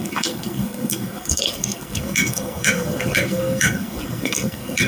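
Two people eating pasta with minced meat: metal forks give a run of light clicks on the plates, about two a second, over soft chewing.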